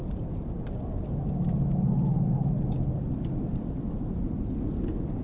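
Low, steady rumbling background ambience with faint scattered crackles. A deeper hum swells up about a second in and fades back after a couple of seconds.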